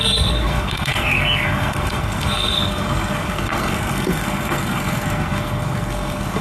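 A small bird chirping twice in short high calls, with a brief falling whistle between them. A few light clicks and knocks of something being handled come later on.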